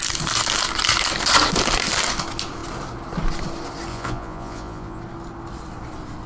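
A 2012 Upper Deck Goodwin Champions card pack's wrapper crinkling and tearing in the hands, a dense run of crackles for about two and a half seconds. Then quieter rustling and flicking as the cards are slid through one by one.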